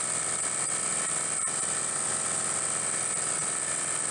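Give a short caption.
Small model steam engine running fast off its boiler: a steady whirring buzz with a constant high hiss of exhaust steam.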